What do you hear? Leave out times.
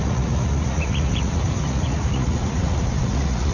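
Ducklings peeping: short, high chirps that come irregularly, a few at a time, over a steady low background rumble.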